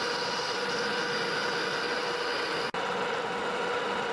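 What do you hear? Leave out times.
Metal-turning lathe running with a steady hum while the steel spindle blank turns in its chuck.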